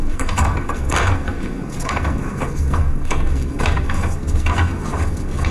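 Irregular light metal clicks and knocks over low bumps: a motorcycle fork top cap being handled and threaded by hand into the top of a fork tube.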